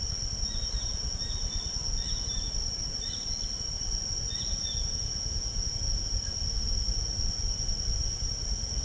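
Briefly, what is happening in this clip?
Steady, high-pitched insect drone over a low outdoor rumble.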